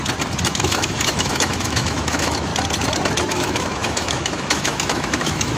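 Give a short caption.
Airport luggage trolley rolling over the paved walkway.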